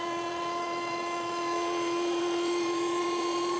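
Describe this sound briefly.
Router mounted in a router table, spinning a tongue-and-groove bit at high speed with a steady, high whine while a wooden door rail is fed through to cut its tongue.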